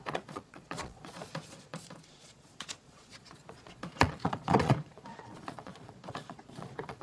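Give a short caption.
Hard plastic parts being handled and fitted together: scattered irregular clicks, taps and small knocks as a fog light bracket and lamp housing are pushed into a plastic bumper cover.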